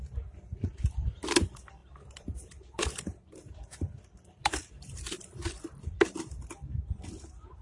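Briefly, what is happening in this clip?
Thin plastic bottle trap crinkling and crackling in the hands as it is handled and pulled apart, in irregular sharp crackles.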